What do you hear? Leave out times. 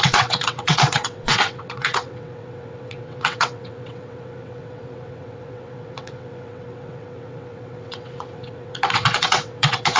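Typing on a computer keyboard.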